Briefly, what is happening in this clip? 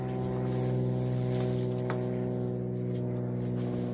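A steady low hum from an unseen motor or engine, made of several even tones, with brief rustles and clicks now and then as dry grass and weeds are pulled up by hand.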